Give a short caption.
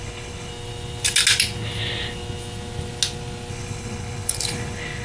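Spice shaker of lemon pepper shaken over fish fillets: a handful of short, faint rattling shakes.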